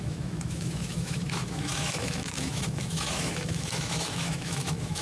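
A dry block of red dirt crumbled by hand over a basin of muddy water: gritty crunching and crackling, with dry pieces pattering into the water. It starts about one and a half seconds in, after a quieter stretch of slow wet handling.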